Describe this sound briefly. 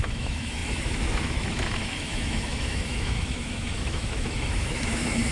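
Mountain bike rolling down a dirt trail: steady rumble of tyres and frame over rough ground, with the ratcheting click of the rear freehub while coasting and the rattle of the chain and parts.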